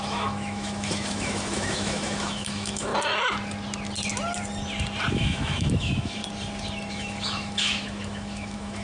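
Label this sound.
macaw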